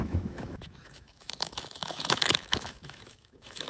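Crackling, crunching rustle of leaf litter and brush close to the camcorder microphone, with scattered sharp clicks and a dense run of crackles in the middle. It cuts off abruptly at the end.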